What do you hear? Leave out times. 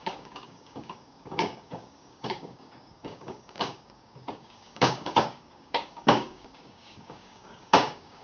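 Irregular sharp clicks and knocks of hard plastic as a new defroster vent is handled and pressed into a Mazda RX-7 FD3S dashboard.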